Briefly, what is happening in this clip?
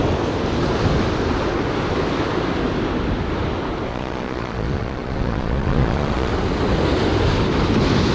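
Ocean surf breaking and washing over the rocks of a jetty, rising and falling as the waves come in, with wind buffeting the microphone.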